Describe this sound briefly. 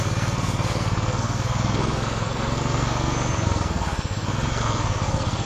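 An engine running steadily, its pitch wavering up and down a little.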